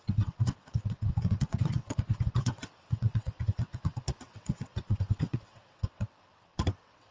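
Computer keyboard typing: quick keystrokes in a steady run for about six seconds, then one last sharper tap near the end.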